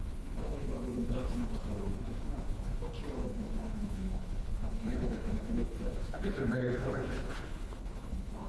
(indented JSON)
{
  "title": "budapest, trafo, theatre hall",
  "date": "2011-03-11 14:45:00",
  "description": "inside the theatre hall of the cultural venue rafo- technical setup of a play - hungarian technicians talking\ninternational city scapes - social ambiences, art spaces and topographic field recordings",
  "latitude": "47.48",
  "longitude": "19.07",
  "altitude": "108",
  "timezone": "Europe/Budapest"
}